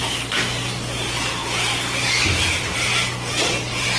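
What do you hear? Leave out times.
Scratching and scraping on wood and brick, with a few sharp knocks, as a baby monkey and a kitten clamber over wooden planks. A low steady hum runs underneath.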